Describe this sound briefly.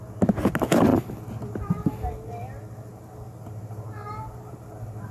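A man puffing on a cigar.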